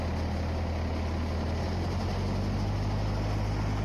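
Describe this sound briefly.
Multicrop thresher running empty, its belt-driven pulleys, drum and hopper auger turning, together with the steady running of the tractor engine that drives it. The sound is a loud, steady mechanical hum with a low engine drone underneath.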